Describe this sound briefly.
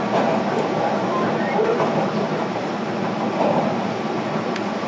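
Running sound inside a JR Kyushu 305 series electric train's motor car.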